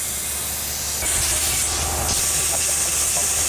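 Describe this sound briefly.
Mist coolant nozzle hissing steadily on a Tormach PCNC 1100 CNC mill while it drills a row of holes in a steel soft jaw, with the machine's low steady hum beneath.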